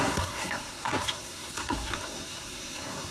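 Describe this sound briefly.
Scattered light clicks and knocks of hands handling a CRT television's circuit board and wiring.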